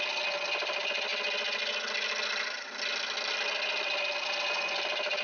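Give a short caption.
Roughing gouge cutting a spinning wood blank on a wood lathe, a steady loud rasp of shavings being peeled off.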